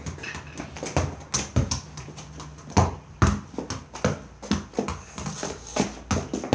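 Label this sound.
thumps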